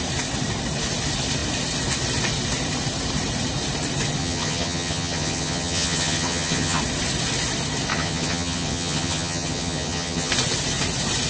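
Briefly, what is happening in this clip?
Meat slices and bánh xèo batter frying in oil in frying pans.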